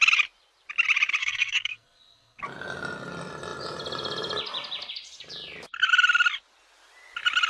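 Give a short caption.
A string of different animal calls, one after another.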